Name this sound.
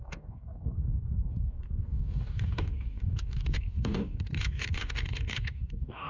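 gunshot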